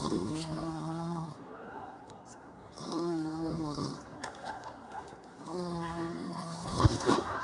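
A person asleep in bed snoring in an exaggerated, comic way: three long snores, each about a second and a half, roughly every two and a half seconds.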